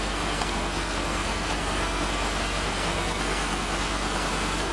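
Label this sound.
engine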